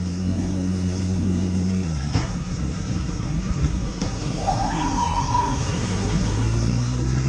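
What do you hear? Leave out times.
Motorcycle engine heard from the rider's seat.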